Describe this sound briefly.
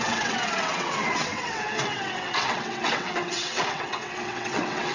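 2016 CNG Autocar ACX garbage truck with a Dadee Scorpion automated side-loader body pulling up and working a cart.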